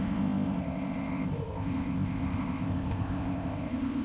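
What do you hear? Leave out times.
Porsche Boxster race car's flat-six engine heard from inside the cabin.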